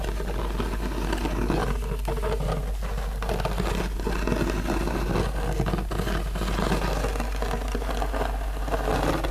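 Fingertips scratching and tapping the stiff braided straw of a boater hat, a steady run of small scratches.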